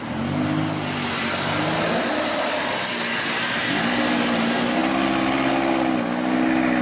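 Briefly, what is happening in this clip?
Aston Martin DB11 engine accelerating past.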